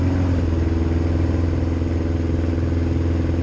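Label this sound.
aircraft engine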